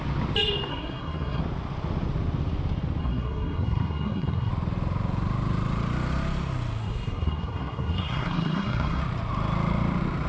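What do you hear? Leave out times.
KTM 200 Duke's single-cylinder engine running steadily under way, recorded on the bike itself.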